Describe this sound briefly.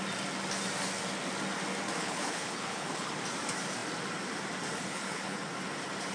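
A horizontal flow-wrap packaging machine running steadily as it wraps single toilet paper rolls in plastic film, with a low hum.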